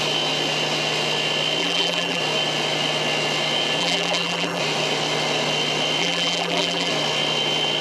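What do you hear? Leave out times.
Dehumidifier running.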